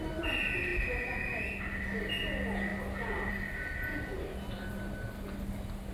Taipei, Taiwan - At MRT stations
31 October 2012, ~21:00